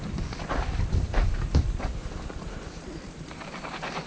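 Footsteps and irregular knocks on a wooden ramp as mountain bikes are walked and pushed up the plywood boards.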